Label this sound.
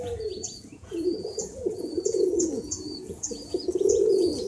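pigeon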